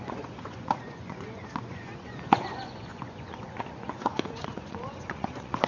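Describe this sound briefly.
Tennis rally on a hard court: irregular sharp pops of racquets striking the ball and the ball bouncing, with the players' footsteps.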